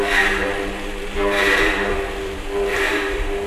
Malpartida de Cáceres, Cáceres, Spain - Sound supture - Self-oscillating guitar
Fluxus Sound sculpture (self oscillating motor on acoustic guitar). MS recording (Fostex FR2 LE + AKG Blue line 91/94)
12 September 2014, 11:14